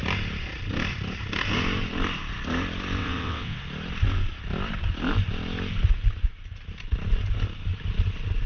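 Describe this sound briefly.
Off-road dirt bike engine revving up and down as the throttle is worked on and off through a tight woods trail, with clatter and knocks from the bike over bumps.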